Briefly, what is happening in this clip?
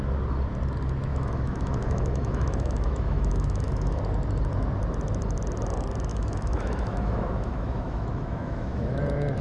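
Steady low engine drone of passing motor traffic, with a few faint scattered ticks.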